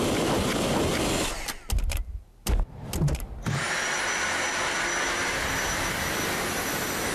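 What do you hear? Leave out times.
Dyson V7 Motorhead cordless vacuum running, a steady rush of air with a high motor whine.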